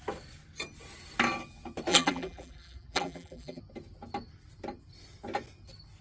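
Irregular metal clicks, knocks and scrapes, roughly two a second, as a steel light-bar mounting bracket is slid onto a bolt and a nut is fitted to hold it.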